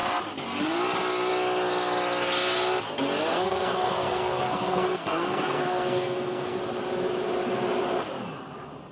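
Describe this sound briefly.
V8 muscle car engine, starting with a deep low rumble that fades.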